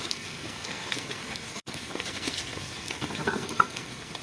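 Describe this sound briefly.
Muscovy ducks pecking and dabbling at food on a wet banana leaf: a light patter of small, irregular ticks.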